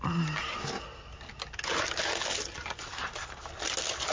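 Paper journal pages being handled and flipped over, rustling and crinkling in quick bursts that grow louder toward the end. A brief murmur of a voice comes just after the start.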